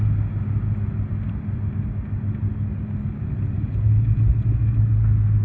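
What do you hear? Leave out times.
A car driving slowly along a street.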